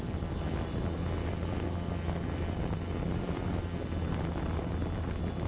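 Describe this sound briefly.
Multirotor drone's propellers and motors running steadily, with a high whine over a low hum.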